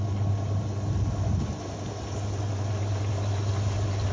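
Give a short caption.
GE Profile top-load washing machine spinning a load of towels.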